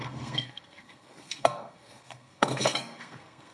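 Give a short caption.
Steel G-clamps being unscrewed and taken off a wooden batten on a workbench, with the screw threads rattling and metal clunking against wood.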